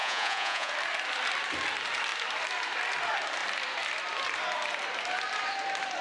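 Church congregation applauding, a dense, steady patter of many hands clapping, with voices calling out among it.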